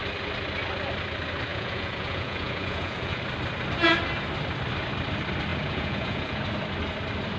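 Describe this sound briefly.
New Holland tractor's diesel engine running steadily.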